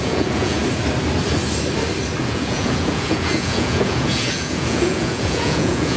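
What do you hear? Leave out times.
Covered hopper cars of a freight train rolling past at steady speed: a continuous rumble and clatter of steel wheels on the rail, with thin wheel squeals that come and go.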